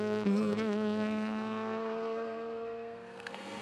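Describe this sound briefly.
Peugeot 106 rally car engine at full throttle, revving high and dropping in pitch again and again as the driver shifts gears and lifts for corners, on two passes.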